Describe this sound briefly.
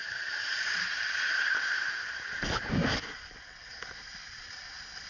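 Skis scraping and hissing over groomed snow through a run of turns, swelling and fading as the edges bite in each turn.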